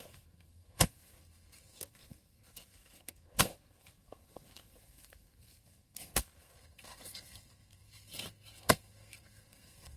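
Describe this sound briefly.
Sharp knocks or chopping strikes.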